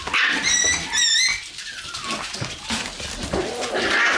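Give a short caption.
Shiba Inu puppies yipping and barking as they play-fight.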